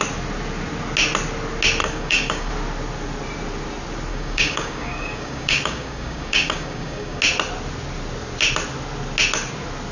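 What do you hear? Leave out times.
Short sharp clicks from a Flysky FS-TH9X radio transmitter's menu buttons as they are pressed, many coming in quick pairs, in irregular runs.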